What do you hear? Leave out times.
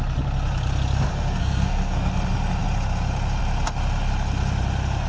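John Deere tractor's diesel engine running steadily while powering a Redlands round baler as it picks up and bales straw.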